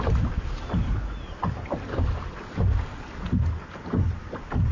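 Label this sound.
waves on hull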